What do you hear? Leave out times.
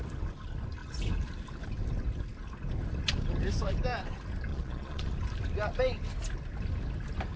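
Steady wind rumble on the microphone.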